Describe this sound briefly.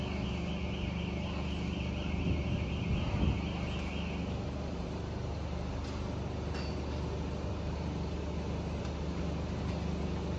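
Motor-assembly factory machinery running with a steady low hum.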